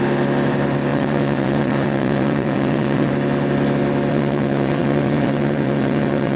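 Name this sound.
aircraft engine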